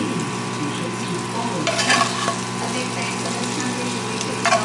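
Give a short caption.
Food sizzling in a frying pan as it is stirred, over a steady hum.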